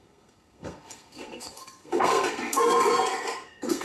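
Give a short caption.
Metal mixing bowls and cookware clanking in a lower kitchen cabinet as one bowl is pulled out: a few light knocks.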